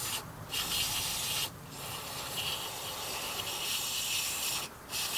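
Aerosol carb cleaner hissing out through its straw nozzle as it is sprayed into the oil screen to flush out the gunk. It comes in long bursts with brief breaks about half a second, two seconds and five seconds in.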